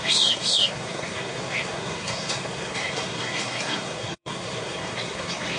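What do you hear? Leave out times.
Caged red-whiskered bulbuls chirping in short bursts of quick rising and falling notes.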